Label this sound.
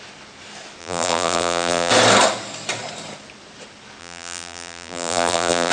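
sewing machine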